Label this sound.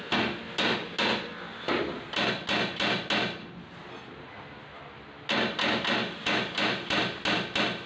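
hammer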